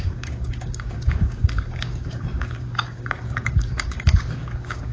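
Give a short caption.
A cat chewing dry kibble mixed with a lickable tuna treat from a bowl.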